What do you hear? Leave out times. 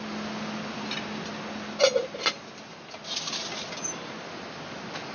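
Camp cooking at a small table.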